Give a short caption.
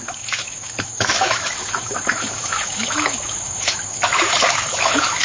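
Irregular splashing and sloshing of shallow muddy water as hands grope and grab for fish, with water trickling throughout. A steady high-pitched whine runs under it the whole time.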